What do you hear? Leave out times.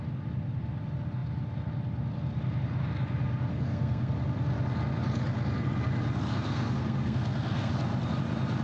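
Union Pacific EMD SD70AH diesel-electric locomotive approaching and passing at the head of a train of auto-rack cars.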